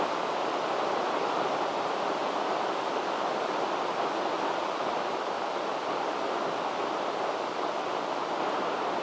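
Steady hiss of radio static from an amateur radio receiver's speaker, with no voice coming through: the space station's signal has been lost as it passes out of range.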